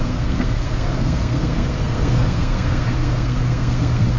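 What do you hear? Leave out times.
City bus under way, heard from inside the cabin: a steady low engine drone with road noise.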